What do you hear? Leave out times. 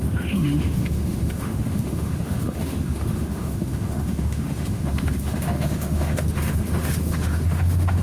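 Hoofbeats of a ridden horse on sand arena footing, with faint voices in the background.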